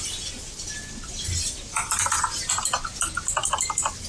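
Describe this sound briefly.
Typing on a computer keyboard.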